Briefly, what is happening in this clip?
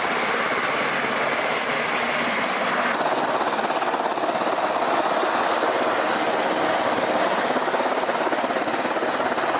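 Carrier flight-deck noise: a steady rushing din of jet engines and wind that shifts in character at each of several cuts.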